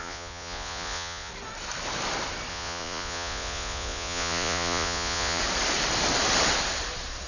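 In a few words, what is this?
ocean waves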